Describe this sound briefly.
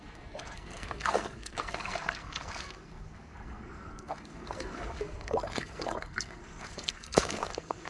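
A small hooked smallmouth bass splashing at the water's surface as it is reeled in and lifted out, with water dripping and spattering back; a run of short irregular splashes.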